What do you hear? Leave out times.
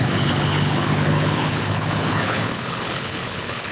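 City road traffic: engines running and vehicles passing steadily.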